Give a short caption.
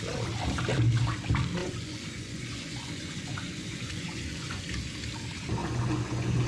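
Kitchen faucet running into a stainless steel sink, water splashing as a puppy is rinsed under it, with a few brief knocks.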